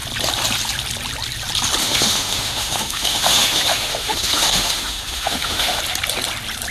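A flock of ducks splashing and dabbling in shallow, muddy running water: a steady trickle and wash of water with many small splashes throughout.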